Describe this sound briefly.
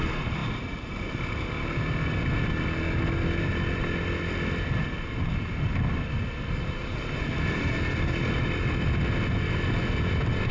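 Honda Forza 125 scooter's single-cylinder engine moving off from slow traffic and riding along.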